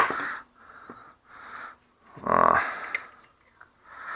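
A person breathing steadily through the nose close to the microphone, about five breaths, one louder and longer about two and a half seconds in, with a sharp click of small parts right at the start.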